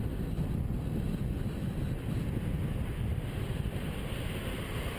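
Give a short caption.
Steady rush of wind buffeting the microphone of a camera riding on a moving bicycle, mixed with the noise of cars driving alongside in street traffic.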